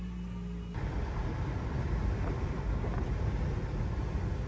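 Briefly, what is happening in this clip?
Box truck driving at highway speed, heard from inside the cab: steady engine and road noise.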